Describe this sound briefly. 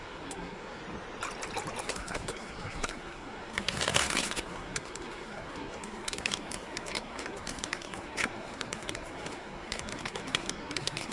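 Camping cookware being handled with scattered clicks and clatters.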